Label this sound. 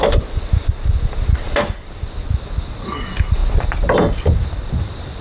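knocks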